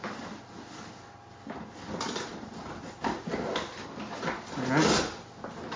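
Cardboard shipping box rustling and scraping in uneven bursts as a small dog noses and digs into it; the loudest bursts come about five seconds in and near the end.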